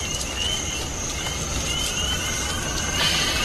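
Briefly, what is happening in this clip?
Night chorus of frogs and insects.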